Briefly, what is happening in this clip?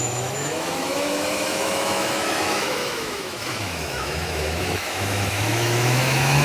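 Diesel engine of a loaded multi-axle truck accelerating as it pulls away, its pitch rising.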